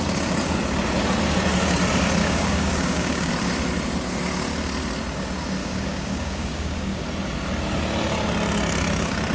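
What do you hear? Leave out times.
Engines of several small race cars running steadily as they lap a dirt oval, the sound rising and falling a little as the pack goes around.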